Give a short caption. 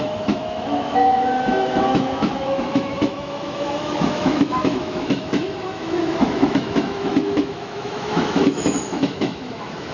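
Electric commuter train pulling away, its traction motors whining in several tones that rise steadily in pitch as it gathers speed. Its wheels clack over rail joints.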